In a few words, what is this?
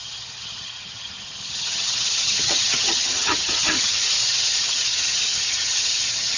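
frying meat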